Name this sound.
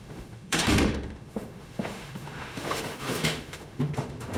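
door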